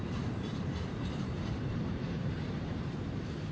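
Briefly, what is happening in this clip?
Double-stack intermodal container train passing close by: a steady rumble of the well cars' steel wheels on the rails.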